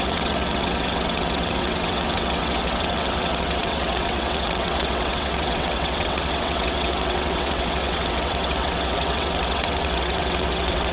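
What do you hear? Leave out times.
A small machine running steadily: a constant hum with a fast mechanical rattle, unchanging throughout.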